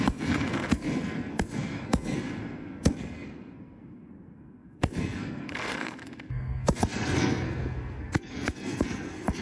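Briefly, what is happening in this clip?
Aerial firework shells launching and bursting: a string of sharp bangs over a rushing hiss, in about five volleys with short lulls between.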